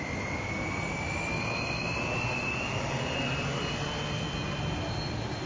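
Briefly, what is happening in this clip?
Multirotor camera drone's electric motors and propellers whirring as it takes off and climbs.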